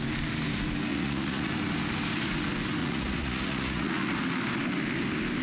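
A full gate of motocross bikes revving at once, many engines held at high revs together on the start line. Near the end they launch off the gate.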